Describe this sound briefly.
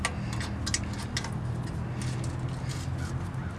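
Light metallic clicks and clinks of a wrench and clamp hardware as the clamp on a new exhaust resonator pipe is fitted and its nuts worked up under a car.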